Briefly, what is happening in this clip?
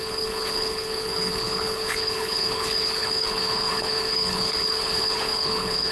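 Crickets trilling steadily, a continuous high-pitched buzz, with a faint steady hum underneath.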